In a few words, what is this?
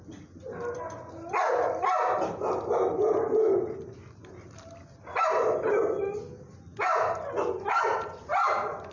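dog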